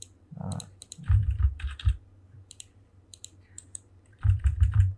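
Computer keyboard and mouse being worked in several short bursts of rapid clicks with dull knocks.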